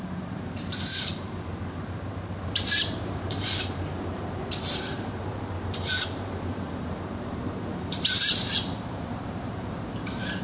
Mihkli, Estonia. Young owls in oak grove.